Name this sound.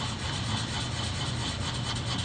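pencil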